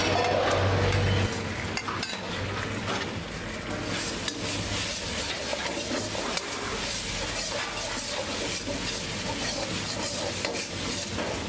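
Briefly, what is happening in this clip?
Kitchen background noise.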